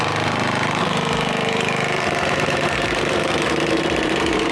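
Drill-driven sheet-metal nibbler (Bad Dog Tools Biter) running steadily, rapidly punching small bites through a car's steel quarter panel with a fast, even chatter.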